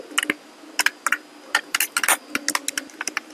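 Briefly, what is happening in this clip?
Typing on a computer keyboard: irregular key clicks in quick runs with short pauses between them.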